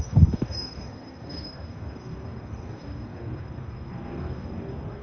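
Garbage truck engine running out of sight down the street, a steady low rumble, with a few sharp thumps about half a second in.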